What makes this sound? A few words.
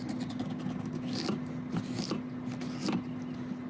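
kitchen knife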